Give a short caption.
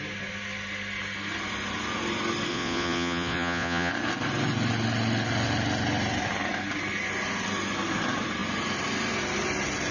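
Wood lathe spinning a long, slender spindle while a hand-held turning chisel shaves it: a steady hissing cut.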